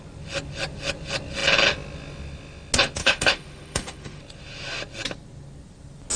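Buttons of a video poker slot machine clicking as they are pressed: scattered sharp clicks, with a quick run of them about two and a half seconds in. A steady hiss starts near the end.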